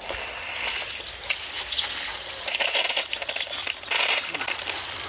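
Crackling, sputtering hiss of water and air spitting through a 16 mm drip-irrigation line and its connector while the line is run to test for leaks, with louder spells about two and four seconds in.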